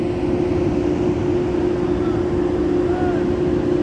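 Steady hum of a ferry's machinery heard on deck, one constant tone over a low, uneven rumble.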